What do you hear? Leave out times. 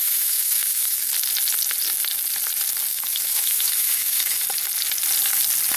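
Sausages and black pudding sizzling in hot fat in a frying pan: a steady hiss with scattered small pops.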